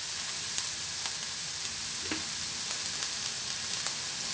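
Chopped onion and sliced green chillies sizzling steadily in hot sunflower oil in a frying pan, with faint scattered crackles.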